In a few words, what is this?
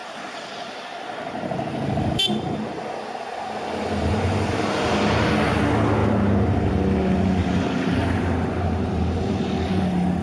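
motorcycle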